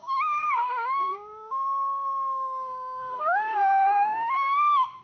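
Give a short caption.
Husky puppy howling.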